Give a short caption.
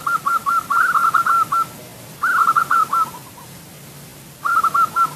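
Female zebra dove (perkutut betina) calling.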